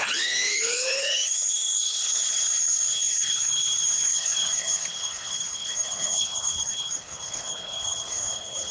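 RC Habu jet's electric ducted fan spooling up at full throttle for takeoff: a rising whine that levels off within about a second and a half, then a steady high-pitched whine. The pitch drops a little near the end as the throttle is eased.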